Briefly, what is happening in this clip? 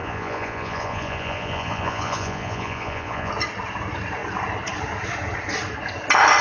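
A steady hiss from a steel pot of water boiling on a gas stove.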